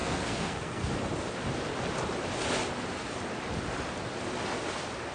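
Wind buffeting the microphone over the rush of waves and boat wake, with the low drone of a passing sportfishing boat's engines showing through, mostly near the end.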